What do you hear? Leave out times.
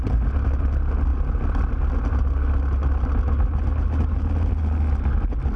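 Racing go-kart engine running hard through a lap, picked up close by an onboard camera: a loud, continuous engine note with small shifts in engine speed as the kart goes through corners and straights.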